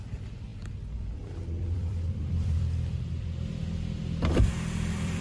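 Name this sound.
car wash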